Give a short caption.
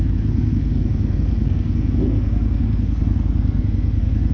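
Sport motorcycle engine running steadily at low revs as the bike rolls slowly at walking pace.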